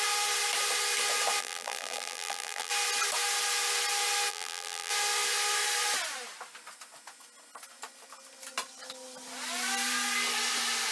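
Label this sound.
wood lathe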